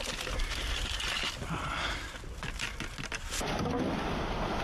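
Irregular crunching and cracking of dry washed-up beach debris being trodden on and handled, ending with a single sharp knock.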